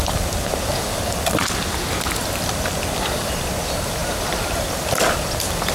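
A small dog playing with a balloon in the street: faint outdoor background broken by two short, sharp taps, a softer one under one and a half seconds in and a louder one about four and a half seconds in.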